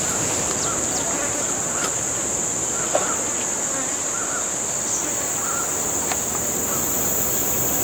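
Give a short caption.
A steady, high-pitched insect chorus.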